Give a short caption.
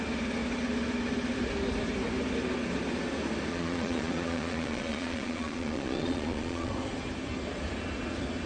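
Moscow Metro 81-717/714 train pulling out of the station.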